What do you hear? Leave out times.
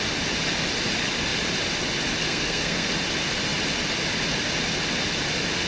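Mountain torrent rushing over rocks through white-water rapids: a steady, even rush of water.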